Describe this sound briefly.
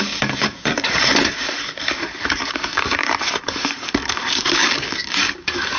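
Cardboard packing rustling and crinkling while a metal weather vane is handled and freed from its plastic tie, with irregular clicks and knocks of the metal parts.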